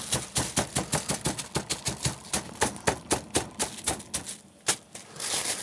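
A heavy knife blade dropped lightly and rapidly onto a beef fillet in a plastic bag on a wooden board, several taps a second, tenderising and flattening the meat. The tapping stops a little over four seconds in, and the plastic bag crinkles near the end.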